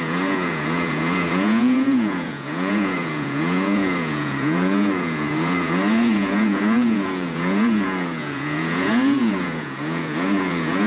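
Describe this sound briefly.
Snowmobile engine revving up and down again and again as the sled is ridden through deep powder snow.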